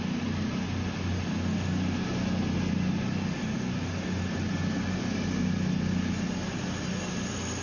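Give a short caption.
CrossCountry Voyager diesel multiple unit pulling out of the station, its underfloor diesel engines revving up in steps and getting louder.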